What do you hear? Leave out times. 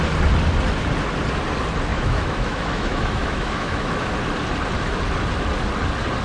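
Spring water spouting from several pipes in a concrete wall and splashing into a stone basin, running steadily.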